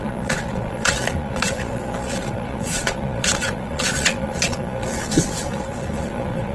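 Oracle or tarot cards being shuffled by hand: an irregular run of sharp card clicks and flicks over a faint steady hum.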